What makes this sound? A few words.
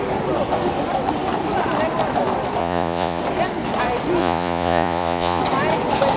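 horse hooves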